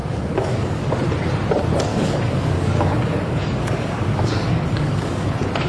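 Steady low rumble of room noise with faint, indistinct voices.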